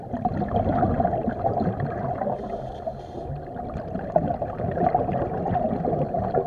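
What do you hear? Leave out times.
Scuba diver breathing underwater through a regulator.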